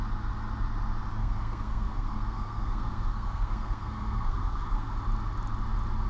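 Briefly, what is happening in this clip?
Light aircraft's piston engine and propeller droning steadily at cruise power, a constant low hum with no change in pitch.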